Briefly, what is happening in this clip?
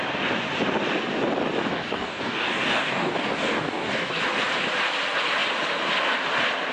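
Airbus A400M's four Europrop TP400 turboprop engines and propellers running loud as the aircraft flies a low pass overhead.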